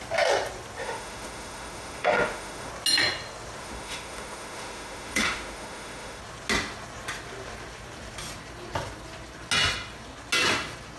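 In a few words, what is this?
spatula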